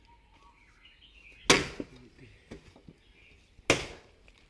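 Two heavy chops of a long-handled iron blade biting into a wooden log, about two seconds apart, followed by a lighter knock near the end.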